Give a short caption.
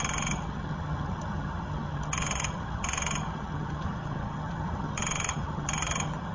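Piezo buzzer driven by a CD4060 oscillator circuit, sounding an old-telephone-style ring.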